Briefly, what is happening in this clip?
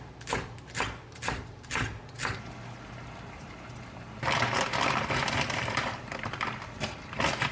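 Chef's knife slicing a Korean zucchini on a wooden cutting board.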